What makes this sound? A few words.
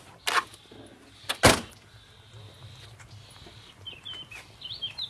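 bird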